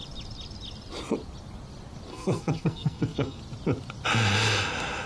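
A soft chuckle: about six quick, short laughs, then a breathy exhale.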